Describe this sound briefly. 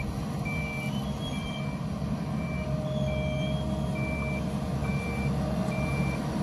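Facma Semek 1000 self-propelled hazelnut harvester running, its engine and machinery loud and steady.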